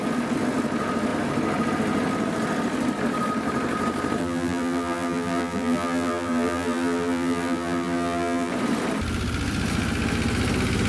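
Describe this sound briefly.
Fiat 215 tractor's two-cylinder prechamber diesel engine running as the tractor is driven, with a steady rapid firing beat.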